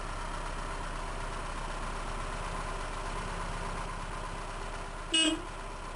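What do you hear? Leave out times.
A 1986 Opel Rekord E2's carburetted 2.4-litre C24NE four-cylinder engine (Omega A engine on a Varajet II carburettor) running at idle under an open bonnet, which the owner says sounds knackered.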